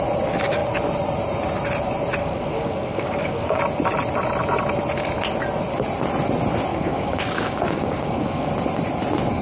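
Chef's knife shredding a red cabbage, with crisp slicing cuts and sharper clicks that come more often in the second half, the loudest about five and a half and seven seconds in. Behind it is a steady high chirring of insects.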